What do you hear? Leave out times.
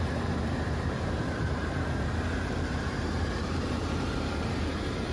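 Rolls-Royce Silver Shadow's 6.75-litre V8 idling after a cold start, a steady low hum.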